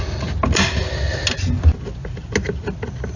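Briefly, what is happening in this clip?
Metal tool clicks as long screwdrivers pry against an 8th-generation Honda Civic starter motor to free its retaining tab.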